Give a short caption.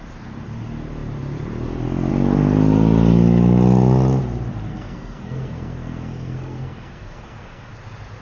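Street traffic with vehicles passing one after another.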